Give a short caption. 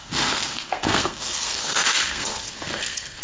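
Plastic bubble wrap and a plastic mailing bag crinkling in the hands as a parcel is unwrapped, in irregular bursts with sharp crackles and some tearing.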